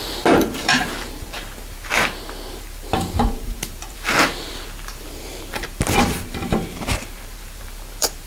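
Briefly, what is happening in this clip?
Scattered clinks and knocks of metal hand tools being handled and set down: a pump oil can and a threading die in its die stock, as a screw blank is oiled for threading.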